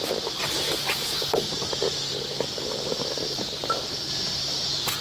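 Steady, high-pitched insect chorus, with one sharp click about one and a half seconds in.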